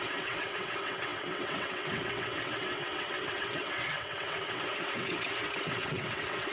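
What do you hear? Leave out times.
Electric drain-cleaning machine running steadily, its coiled steel spring cable spinning in a clogged drain pipe.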